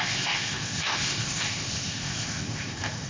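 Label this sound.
frying food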